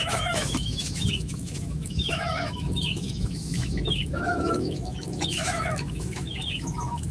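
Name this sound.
bird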